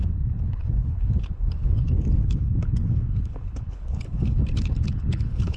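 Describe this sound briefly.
Wind buffeting the microphone in a steady low rumble, with many small sharp clicks and rattles scattered over it.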